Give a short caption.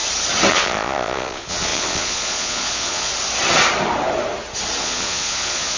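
Rug-cleaning equipment hissing steadily.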